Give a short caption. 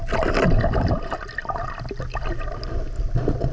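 Water gurgling and sloshing around a diver, heard muffled underwater, with a steady low rumble and scattered sharp clicks throughout.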